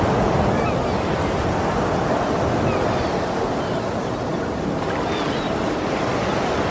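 Ocean surf ambience: a steady, even wash of waves, with a few faint short high chirps over it.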